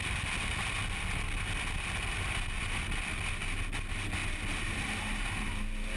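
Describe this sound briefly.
BMW E46 M3's straight-six engine running hard at track speed, heard inside the cabin under loud, steady wind and road noise.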